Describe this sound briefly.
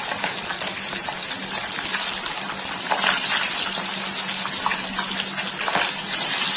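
Fish pieces sizzling steadily in hot mustard oil in a metal kadhai, with now and then the light scrape and tap of a metal spatula moving them in the pan.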